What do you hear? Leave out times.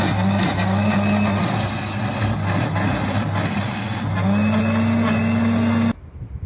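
Electric blender with a small grinding jar running continuously, grinding skin-on roasted peanuts with sugar and olive oil into a thick peanut butter paste. Its motor note wavers as it works through the paste.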